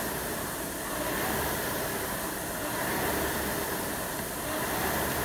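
Concept2 rowing machine's air-resistance flywheel whooshing as it is rowed, the rush swelling with each drive stroke about every two seconds.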